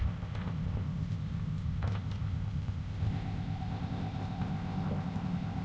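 2022 Can-Am Maverick X3 XRC's turbocharged three-cylinder engine running at low revs as the side-by-side moves slowly. The revs drop with a brief low thump at the start, then step up a little about two and a half seconds in and hold steady.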